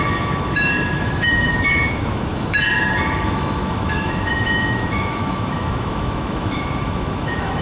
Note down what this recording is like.
A quiet wind chimes, a few time before the new year time. Nobody in streets, everything is quiet.